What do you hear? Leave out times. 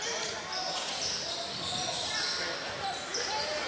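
Indoor basketball game sounds in a large, echoing gym: a basketball dribbling on the hardwood court amid many voices of players and spectators talking and calling out, with a few short high squeaks scattered through.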